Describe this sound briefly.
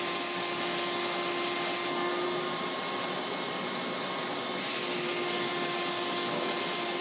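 Fuji three-stage HVLP turbine running steadily with a whine, and the rushing hiss of air from the gravity-feed spray gun atomizing spar varnish.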